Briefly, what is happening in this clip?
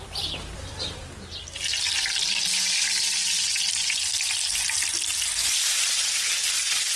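Birds chirping briefly.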